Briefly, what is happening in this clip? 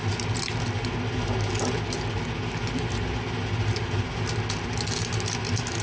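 Foil wrapper of a Toblerone bar crinkling in the hand, in a few short bursts of crackles, over a low steady hum.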